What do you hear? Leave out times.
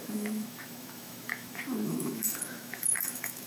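Two small terriers, a West Highland white and a Cairn, play-wrestling and growling in about five short, low bursts, with a few sharp clicks between them.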